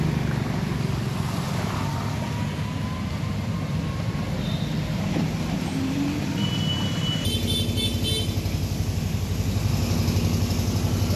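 Street traffic with motorcycle and scooter engines running. A cluster of short high-pitched beeps comes about seven and a half seconds in.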